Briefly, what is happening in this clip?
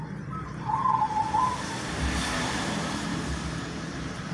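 Local zebra dove (perkutut) cooing.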